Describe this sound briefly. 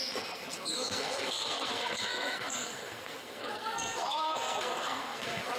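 Basketball game on a hardwood court: a ball being dribbled, many short high sneaker squeaks, and players and spectators calling out now and then.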